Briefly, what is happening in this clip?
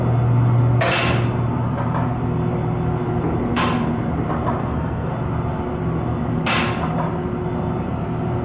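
Elevator car travelling in its hoistway, heard from the car top.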